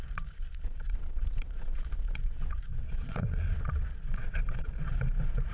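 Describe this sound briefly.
Wind buffeting the action camera's microphone.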